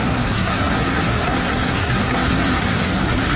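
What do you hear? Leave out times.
A car driving: steady engine and road noise.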